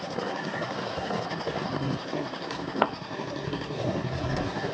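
Boat engine running steadily at low speed with a fast, even mechanical rattle, and a single sharp click about two and a half seconds in.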